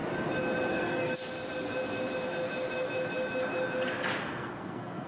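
MTR Island Line underground train running through the station: a loud steady rumble of wheels on track with several steady high whining tones. A high hiss comes in about a second in and stops about two seconds later, and the whining fades about three and a half seconds in.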